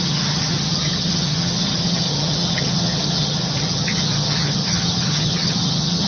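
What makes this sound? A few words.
spray can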